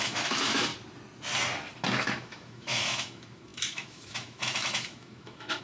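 Hard plastic Big Country Toys F-250 toy body being handled and fitted onto a small RC crawler chassis: a run of short scrapes, rattles and clicks, the larger ones in the first half and lighter clicks after.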